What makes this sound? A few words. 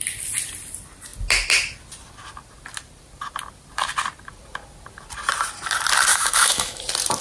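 plastic beads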